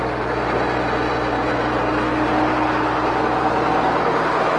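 Farm machine's engine running steadily, a constant mechanical hum. The deepest part of the hum drops away about four seconds in.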